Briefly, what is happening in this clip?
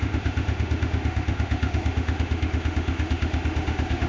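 John Deere tractor engine running with a steady, even chugging beat while towing another tractor.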